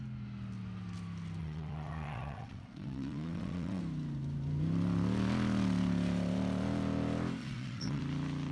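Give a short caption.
Comp safari off-road race car engine revving hard as it is driven across a rough field.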